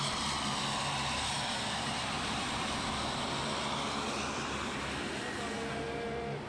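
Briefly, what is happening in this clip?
Propeller aircraft engine running steadily.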